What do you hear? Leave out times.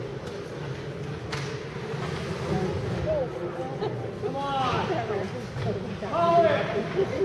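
Ice hockey rink sound: spectators' voices calling out over the rink's steady background.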